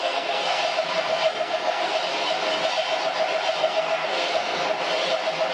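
Live noise-rock band playing a dense, unbroken wall of heavily distorted sound over a steady drone.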